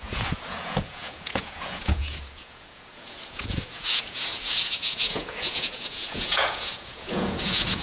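Irregular scratching and rustling with light taps and clicks, sparse at first and busier from about three and a half seconds in.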